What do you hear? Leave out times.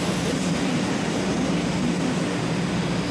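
A 500 series Hello Kitty Shinkansen running in alongside the platform.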